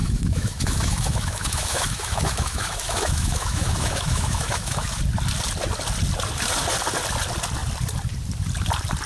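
A dog splashing and sloshing water in a plastic paddling pool as it paws and dips into it, in irregular bursts that are thickest around half a second in and again about two-thirds of the way through. A low wind rumble on the microphone runs underneath.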